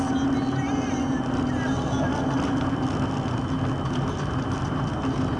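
Engine and road noise of a moving vehicle, heard from inside it: a steady low drone over an even rush of tyre and wind noise, its pitch holding level at a constant cruising speed.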